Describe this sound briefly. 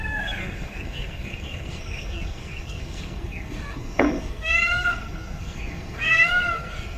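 Indian peafowl calling in open village countryside.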